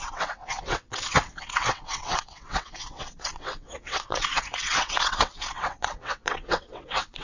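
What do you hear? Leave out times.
Close-miked chewing of frost-covered ice: dense, irregular crunching and cracking as the frozen chunks break between the teeth.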